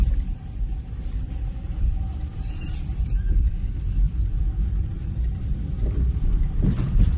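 Steady low rumble of road traffic on a wet street, with brief faint higher sounds about two and a half seconds in.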